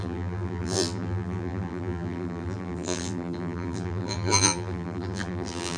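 Eating noodles with a metal spoon and fork: two short slurps of noodles, then a quick cluster of sharp metallic clinks as the cutlery strikes the bowl, the loudest sound, just before the end. A steady low hum runs underneath.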